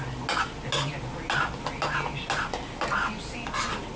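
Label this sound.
spoon and bowl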